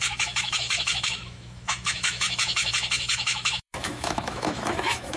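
Toothbrush bristles scrubbing at a cockatiel's beak in quick rhythmic strokes, about eight a second, in two bouts with a short pause between. After a cut about three and a half seconds in, a few sharp clicks and taps from a caique's beak working at hard plastic.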